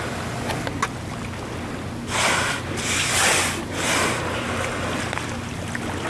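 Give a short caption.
Water lapping and sloshing around a kayak on calm sea.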